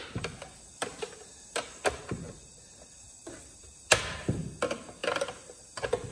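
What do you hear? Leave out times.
Irregular knocks, clicks and taps as a cover is pressed and worked back into place on a Stihl MS362 chainsaw with hands and a tool.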